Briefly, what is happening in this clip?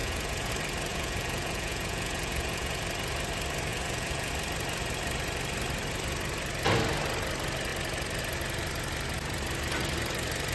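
Toyota Corolla's four-cylinder ZR-series engine idling steadily, the idle whose shaking the uploader ties to dirty or clogged fuel injectors.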